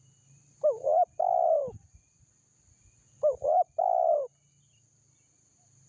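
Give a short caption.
Spotted dove cooing.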